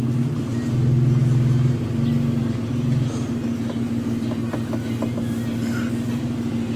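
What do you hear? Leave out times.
Car engine and road noise heard from inside the cabin while driving slowly.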